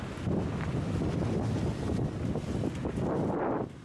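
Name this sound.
wind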